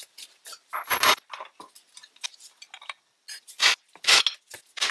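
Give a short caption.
Clunks, knocks and scrapes as a metal gear-shift housing and wooden blocks are handled and set down on a workbench: irregular sharp impacts.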